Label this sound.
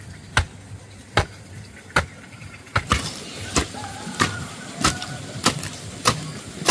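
hand tool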